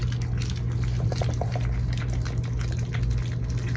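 Several puppies lapping and smacking at wet puppy mush in a shared bowl: a steady stream of small wet clicks and slurps, over a steady low hum.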